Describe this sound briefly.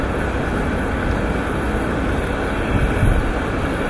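Steady mechanical rumble of a ship loader's conveyor with iron ore pouring from its spout into a ship's hold, with a few short louder bumps in the later part.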